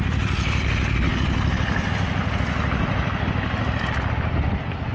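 Passing road traffic: car and motorcycle engines running, a steady low rumble that is a little louder in the first couple of seconds.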